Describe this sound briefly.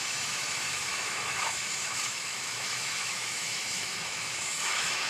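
Oxy-fuel cutting torch hissing steadily as it cuts through steel track-shoe bolts, throwing sparks.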